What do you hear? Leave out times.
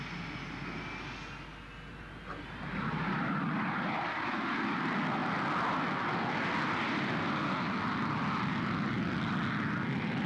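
Jet engines of Canadian CF-18 Hornet fighters.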